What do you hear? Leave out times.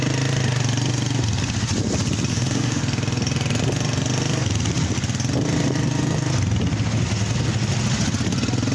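Small motorcycle engine running while riding, its speed rising and falling a little a few times.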